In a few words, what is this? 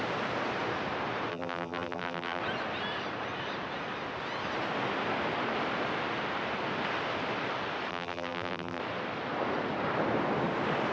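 ocean waves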